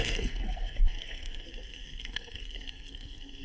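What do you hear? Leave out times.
Water sloshing and trickling.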